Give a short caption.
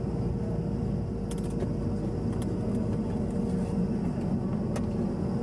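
Steady cabin rumble and hum of a Bombardier CRJ-200 parked at the gate, with a thin steady tone throughout.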